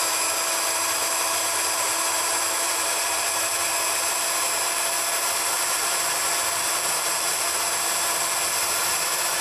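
Electric drill spinning an electric power-steering motor armature at a steady whine while a flat file is held against the copper commutator, rasping it clean of pitting. The drill begins to slow down at the very end.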